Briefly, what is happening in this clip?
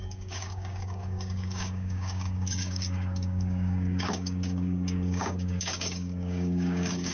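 Sealed chipboard flooring being chiselled, hammered and pried up off a van's ribbed metal floor.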